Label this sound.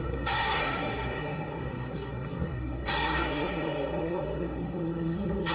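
bell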